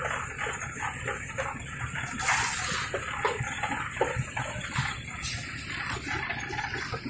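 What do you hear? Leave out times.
Open-air construction-site background noise: a jumble of indistinct activity with scattered short knocks.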